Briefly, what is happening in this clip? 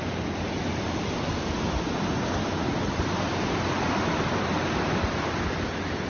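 Ocean surf breaking and washing onto a beach.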